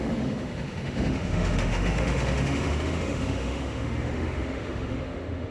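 A bus engine pulling away. It swells about a second in and then fades gradually as the bus moves off.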